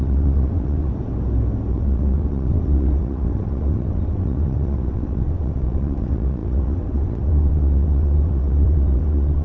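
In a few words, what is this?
rumble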